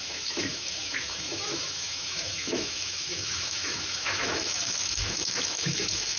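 Samosas deep-frying in hot oil in a wok: a soft, steady sizzle with scattered pops that thickens into a denser crackling about four seconds in, as another samosa is slid into the oil.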